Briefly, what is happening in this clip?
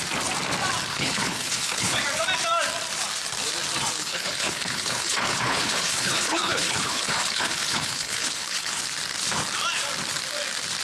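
Small-sided street football on artificial turf: scattered players' shouts and a few sharp ball kicks over a steady outdoor hiss.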